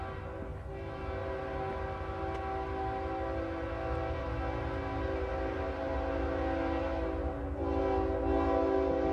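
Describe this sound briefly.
GE diesel freight locomotives (AC4400CW and ES44AC) approaching.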